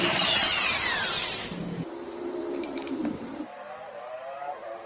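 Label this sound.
electric drill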